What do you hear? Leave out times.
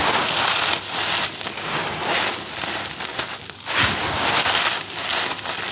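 Bare hands scooping, squeezing and crumbling dry grainy charcoal on a hard floor, with the grit and powder pouring back down in a continuous gritty rustle.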